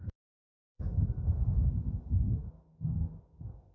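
Wind buffeting the microphone in irregular low rumbling gusts. It cuts out to silence for about half a second early on, then runs in uneven surges that ease off toward the end.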